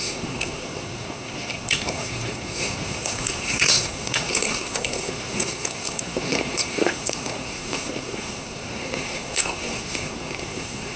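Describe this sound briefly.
Nacho Cheese Doritos tortilla chips crunched and chewed close to the microphone. Scattered sharp crunches come first.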